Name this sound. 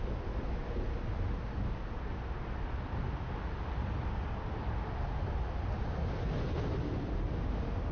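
creek water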